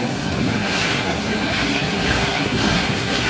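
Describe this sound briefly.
Steady rumbling background noise with faint voices of people mixed in.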